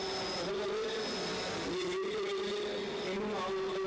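A man's voice through a microphone and loudspeakers, holding long, wavering pitched notes with a few glides, as in singing or chanting.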